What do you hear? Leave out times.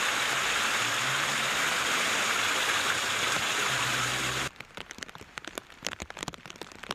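Steady rain, a dense patter of raindrops.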